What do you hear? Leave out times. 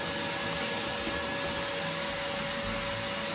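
Vacuum cleaner running steadily with a high whine, its hose sucking up shavings from the floor.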